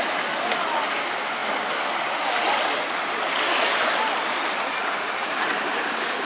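Water rushing steadily out of a water slide's outlet into the splash pool, with splashing that grows louder in the middle as a rider comes off the slide into the water. Faint voices sound in the background.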